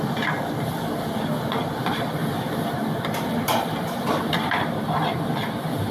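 Metal ladle scraping and clinking against a metal frying pan as chilli-garlic paste is stirred in oil, with a steady background rumble from the gas burner and kitchen. The ladle strikes come irregularly, one sharper knock about four seconds in.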